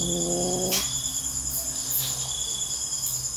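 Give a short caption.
Steady high chirring of crickets, with several short, low calls from kittens squabbling over a caught gecko, one of them bending in pitch.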